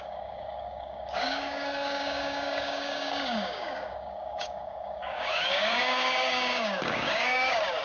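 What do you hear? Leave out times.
Small electric motors of a WLtoys 14600 RC dump truck whining, repeatedly rising and falling in pitch as it drives and tips its bed, over a steady hum.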